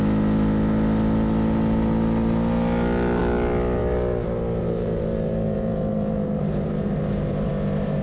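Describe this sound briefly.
Engine of a track-day vehicle at speed, heard onboard.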